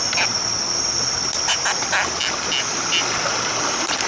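Steady high-pitched drone of insects, with two sharp clicks, one about one and a half seconds in and one near the end, and a short run of quick high chirps in between.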